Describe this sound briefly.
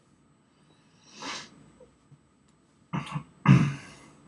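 A man coughing.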